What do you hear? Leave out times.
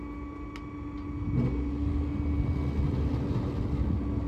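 Diesel engines of a rear-loader garbage truck and a front-end loader running.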